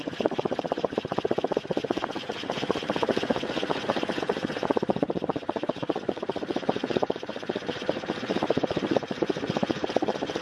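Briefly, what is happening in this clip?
Niga FC05-60 mini ceiling fan running, its downdraft buffeting the microphone in rapid, uneven gusts over the steady motor hum.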